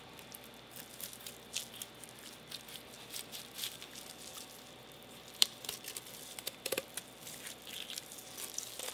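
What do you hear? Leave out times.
Scattered knocks and clicks of a fish and knife being handled on a cutting board over a steady kitchen hum, with a few louder sharp knocks.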